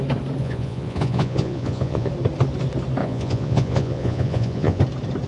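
Train wheels running along the track, heard from on board: a steady low hum with many sharp clicks and knocks from the wheels over the rails.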